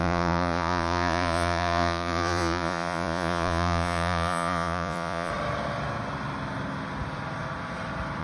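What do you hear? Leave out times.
Diesel engine of a Euclid R-35 off-highway water truck revving as the truck pulls away.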